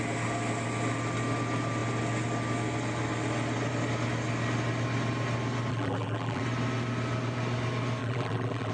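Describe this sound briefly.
Large rotary snow blower truck running steadily as it cuts through deep snow: a constant low engine drone under an even rushing noise.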